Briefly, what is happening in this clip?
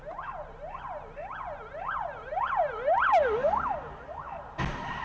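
Ambulance siren yelping.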